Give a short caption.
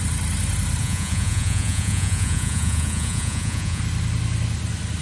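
A 2021 Triumph Bonneville T120's 1200 cc parallel-twin engine idling steadily at about 1,000 rpm through its stock exhaust.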